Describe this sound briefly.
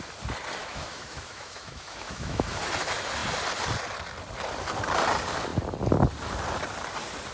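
Skiing noise: wind buffeting the microphone over the hiss and scrape of skis sliding on a groomed slope.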